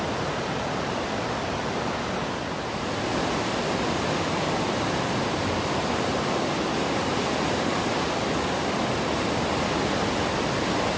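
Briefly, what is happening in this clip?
Steady rush of river water spilling over a weir and through rapids, mixed with falling rain.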